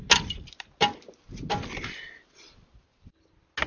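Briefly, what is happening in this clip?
Short sledge hammer striking a concrete block parapet wall to break a hole through it.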